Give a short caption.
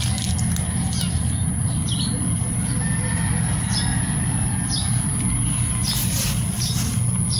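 Outdoor ambience: a steady high-pitched drone over a low hum.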